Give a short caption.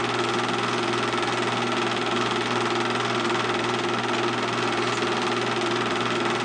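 Film projector running: a steady mechanical whir and hum.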